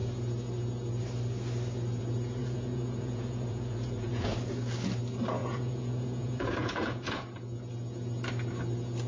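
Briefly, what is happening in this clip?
Black & Decker food chopper's motor whirring as it blends frozen banana chunks into soft ice cream.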